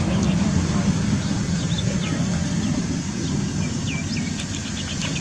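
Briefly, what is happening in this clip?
Outdoor background with a low rumble that slowly fades.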